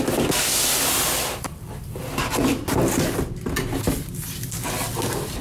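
A laptop's cardboard box and foam-sleeve packaging being handled during unboxing: a long scraping rustle in the first second and a half, then a few sharp knocks near the middle and softer rustling of the foam wrap.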